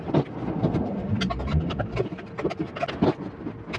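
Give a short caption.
A rubber inner tube and hose being pushed and worked into a steel motorcycle fuel tank through its filler opening, giving rubbing and a scattered series of knocks and clicks.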